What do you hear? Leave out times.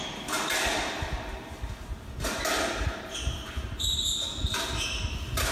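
Squash ball striking rackets and court walls during a rally, played back through a television's speaker.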